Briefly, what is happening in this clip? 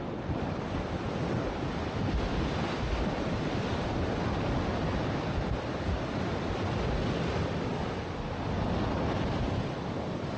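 Sea waves breaking and washing up on a sandy beach, swelling and easing several times, with wind rumbling on the microphone.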